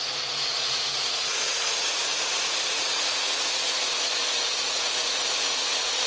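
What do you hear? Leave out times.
A few light clicks as a pin spanner tightens the nut on an angle grinder's non-woven abrasive disc.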